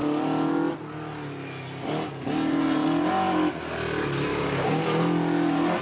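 Rally car engine revving hard on a gravel stage. Its pitch climbs and drops back several times, as on gear changes.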